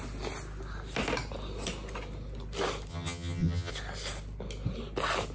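Close-up eating sounds: noodles being slurped and chewed, with short hissing slurps and small mouth clicks and smacks.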